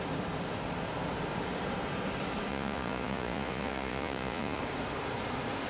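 Airbus A320 airliner's jet engines at takeoff power as it climbs away: a steady, even rushing noise with no distinct tones.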